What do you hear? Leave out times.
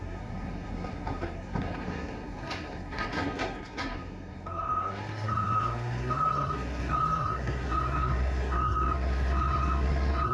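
A Doosan wheeled mini excavator's diesel engine runs, swelling and easing as the hydraulics take load.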